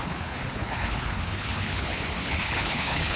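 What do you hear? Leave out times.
City street noise in falling snow.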